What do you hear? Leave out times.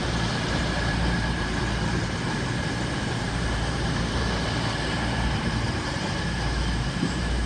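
Class 222 Meridian diesel-electric multiple unit arriving at the platform.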